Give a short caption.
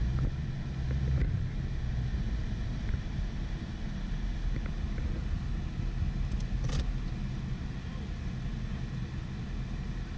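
Car engine and road noise heard from inside the cabin while driving, a steady low rumble.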